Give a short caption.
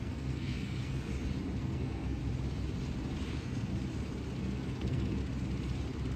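Medical helicopter running on the ground: steady engine and rotor noise with a constant low drone.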